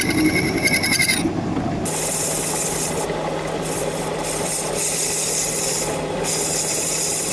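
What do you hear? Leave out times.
Myford ML7 metal lathe running and turning down a brass rod, a steady mechanical hum with the hiss of the cutting tool.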